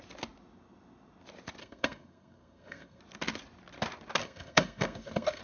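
Handling noise of a VHS tape in its cardboard sleeve being turned over in the hand: bursts of sharp clicks and scrapes, busiest in the second half.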